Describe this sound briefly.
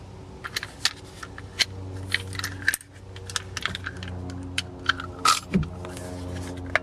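Light metal clinks, rattles and knocks of gear being handled: many separate sharp strikes at irregular intervals.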